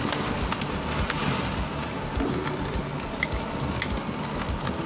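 Stuffed squid sizzling on a hot grill as steady hiss, with a few sharp clicks and crackles while the pieces are lifted off with metal tongs.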